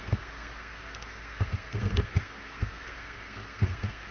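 Computer keyboard keys tapped a few times at an irregular pace, the taps bunched together about two seconds in.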